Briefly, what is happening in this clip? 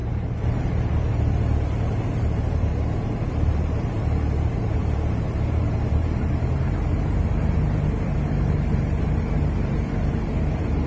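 Steady engine drone and hum from a ship.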